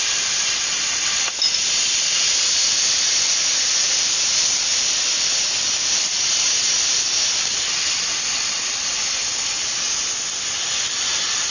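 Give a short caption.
Plasma cutting torch of a portable CNC plasma cutter hissing steadily as it cuts steel.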